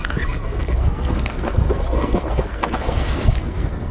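Wind buffeting the microphone, with irregular splashing as a hooked cherry salmon fights at the surface of the river.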